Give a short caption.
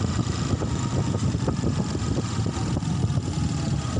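Steady engine and road noise of a moving vehicle, heard from on board while it travels along a paved road.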